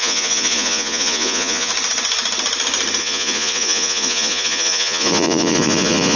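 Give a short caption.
Hydraulic breaker hammer on a John Deere 50D compact excavator pounding concrete: a loud, rapid, continuous hammering, with a deeper, heavier sound swelling in several times.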